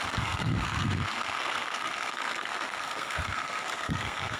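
Steady rushing noise of a flooded river's fast-flowing water, with a few low rumbling bumps, one near the start and two more towards the end.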